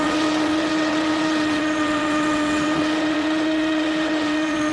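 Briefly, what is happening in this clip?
The AXN RC plane's electric motor and propeller, heard from the onboard camera.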